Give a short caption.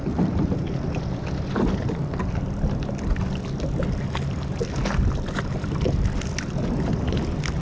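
A small motorboat's engine running at a steady low hum, with water slapping and knocking against the hull and wind buffeting the microphone.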